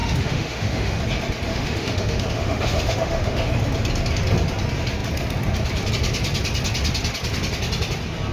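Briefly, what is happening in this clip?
Spinning fairground ride in motion: a loud, steady rumble with stretches of fast rattling, over the voices of people around.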